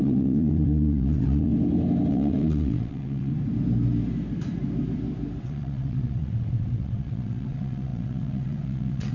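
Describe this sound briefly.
Lincoln LS sedan's engine idling.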